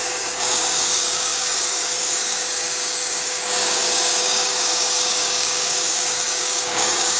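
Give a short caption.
Belt grinder running with the steel edge of a Shun cleaver pressed against a coarse belt on its slack section: a steady high grinding hiss over a constant whine.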